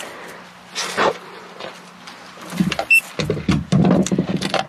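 Small clicks, knocks and rustles of hand tools and fiber-optic cable being handled while a fiber drop is prepped for fusion splicing, busier in the second half, over a faint steady hum.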